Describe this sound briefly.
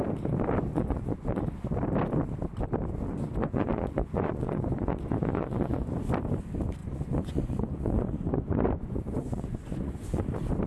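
Wind buffeting the phone's microphone: a continuous low rumble that flutters and gusts.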